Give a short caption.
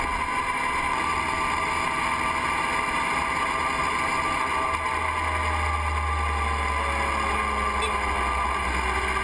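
Motorcycle engine running with wind noise, heard from a camera mounted on the bike while riding.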